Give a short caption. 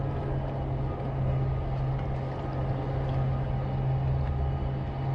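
Jet kayak's motor and jet drive running at a steady hum under way, with water rushing past the hull.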